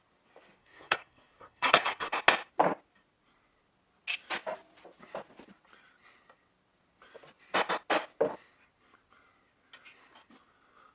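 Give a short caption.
Small metal hand tools clicking and scraping against a steel block, as a pointed punch and a small guide block are set on layout marks.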